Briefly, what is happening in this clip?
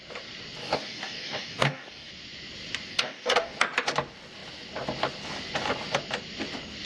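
Hand tools working on metal parts: irregular clicks, clanks and knocks, some in quick runs.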